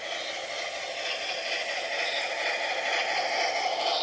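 Märklin BR06 model steam locomotive and its coaches running fast on the track: a steady whir and rattle of motor and wheels on rails, growing louder as the train comes close.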